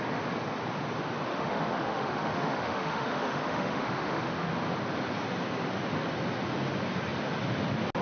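Steady city traffic noise from vehicles on a busy road, without a break until it cuts out for an instant near the end.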